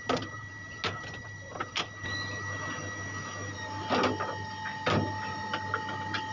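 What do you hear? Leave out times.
Light clicks and knocks of a washing machine's power cord being handled and its plug pushed into a wall socket.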